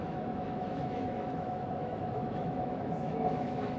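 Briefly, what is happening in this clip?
Fishing vessel's engine and machinery droning steadily, a constant hum over a dense rumble with a few light knocks, heard from inside the wheelhouse.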